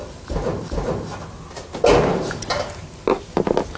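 A small flathead screwdriver pries the spade wire terminals off an electric dryer's thermal cutoff. A sharp snap comes about two seconds in as a terminal pops off, and a few smaller clicks follow near the end.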